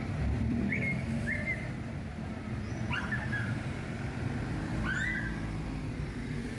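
Low, steady street-traffic rumble of idling and passing cars, with a dog giving several short, high yelps between about a half and five and a half seconds in.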